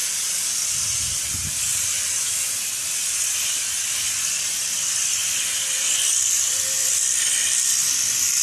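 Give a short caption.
An air-powered spray gun with a Raptor urethane bed-liner bottle screwed on, spraying the coating.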